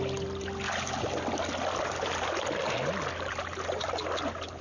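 Shallow stream water splashing and sloshing as a woven bamboo scoop basket is swept through it by a wading person. It starts about a second in, is loudest in the middle and fades toward the end.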